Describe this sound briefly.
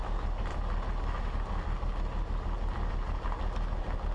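Heavy tow truck's diesel engine running at a steady, constant speed.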